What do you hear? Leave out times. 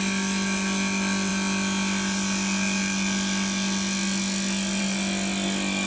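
CNC wood turning lathe running steadily with a strong hum, its double blades cutting a spinning wooden spindle with a continuous hiss of wood shavings.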